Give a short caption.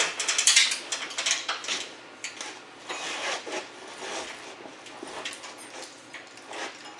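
Irregular metal clanks, knocks and rattles as an engine and transmission hanging from a shop crane's chain are pushed and lowered into a car's engine bay, with clusters of louder clatter a few times.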